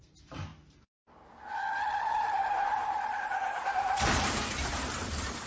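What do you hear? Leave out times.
Canister vacuum cleaner running with a steady high whine over a rushing airflow.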